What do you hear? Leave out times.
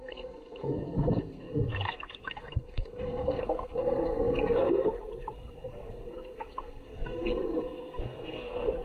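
Muffled underwater sloshing and gurgling of water, heard through a camera held just below the surface, with irregular splashes and bubbles and a steady hum underneath.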